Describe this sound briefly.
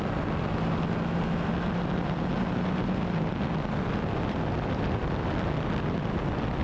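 Yamaha Ténéré 700's parallel-twin engine running steadily under way, its note wavering slightly, with wind rushing over the microphone.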